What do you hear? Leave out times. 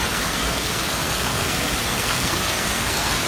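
Indoor fountain's water jets splashing into a stone basin.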